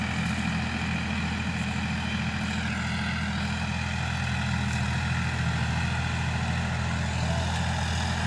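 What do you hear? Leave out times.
Sonalika DI-50 RX tractor's diesel engine running steadily under load while working a rear-mounted rotary tiller through soil.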